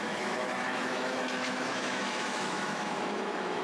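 Street traffic: steady noise of cars and engines moving through an intersection, with a brief sharp high sound about one and a half seconds in.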